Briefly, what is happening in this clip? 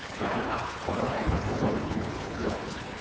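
Heavy rain pouring steadily, with low thunder rumbling underneath.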